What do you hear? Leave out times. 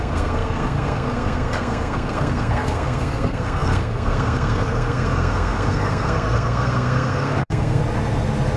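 Bus engine running under way with road and rattle noise, heard from inside the cab, steady throughout.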